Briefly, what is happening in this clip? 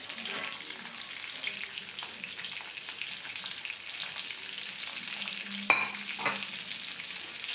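Chicken pieces deep-frying in hot oil in a kadai: a steady sizzle with many small crackles, as the pieces are turned with a slotted spatula and lifted out with a wire strainer.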